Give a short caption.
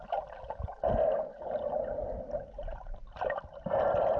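Muffled underwater sound picked up through an action camera's waterproof housing: continuous gurgling and sloshing with scattered sharp clicks and knocks.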